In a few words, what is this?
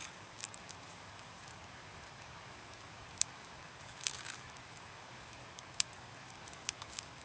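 campfire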